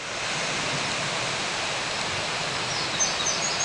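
Steady rush of a river running over rocky rapids, with a faint bird chirping near the end.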